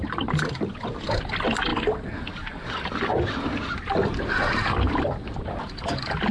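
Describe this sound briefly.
Water lapping and slapping against the hull of a small drifting skiff, with irregular knocks.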